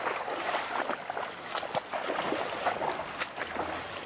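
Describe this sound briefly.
Water splashing and trickling as a wet cast net is handled, with many small clicks and rustles.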